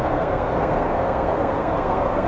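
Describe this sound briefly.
Jet aircraft in flight: a steady, even rushing drone with no change in pitch or level.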